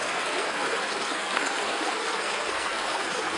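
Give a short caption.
River water rushing steadily over a shallow, stony riffle.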